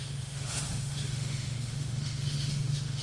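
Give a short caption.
Birds chirping in short, high bursts every so often, over a steady low hum.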